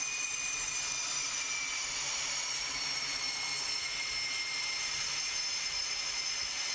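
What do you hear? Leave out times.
Jet aircraft engines running with a steady high-pitched whine on a carrier flight deck while the jet's nose gear is taxied onto the catapult for launch.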